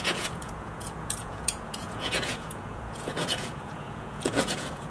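Steak knife sawing through a grilled steak on a paper plate, with scraping and a few sharp clicks of the knife and fork.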